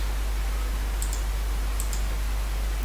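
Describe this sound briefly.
A few faint, separate clicks from working the computer, over a steady low hum.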